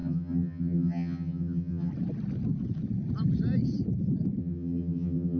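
Wind buffeting an outdoor microphone: a steady low rumble, with faint voices in the background.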